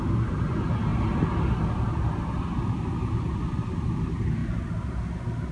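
Steady road and engine noise inside a moving taxi's cabin: an even low rumble from tyres and engine while cruising.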